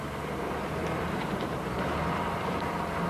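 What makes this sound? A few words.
sheep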